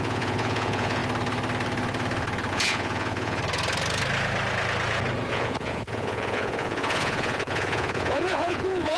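Tractor engine running steadily at idle. Near the end a man's voice starts over it.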